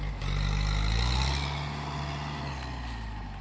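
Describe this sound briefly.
Small farm tractor's engine running as it works a dry field, its pitch rising and falling several times as it revs up and eases off.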